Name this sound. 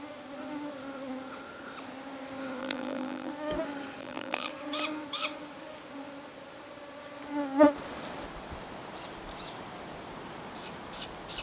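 insect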